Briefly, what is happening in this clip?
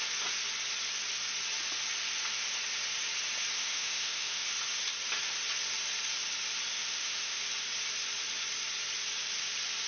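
Chicken wings deep-frying in hot oil in a cast-iron Dutch oven: a steady sizzle throughout.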